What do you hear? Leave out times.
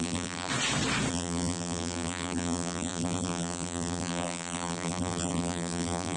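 Laboratory gas burner's flame hissing steadily under a paper cup of water.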